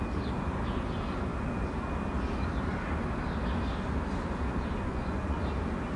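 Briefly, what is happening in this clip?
Steady outdoor background rumble with small birds chirping on and off throughout.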